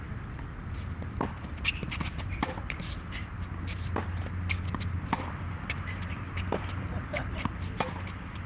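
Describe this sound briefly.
Tennis ball struck by a racket and bouncing on a hard court in a rally of forehands.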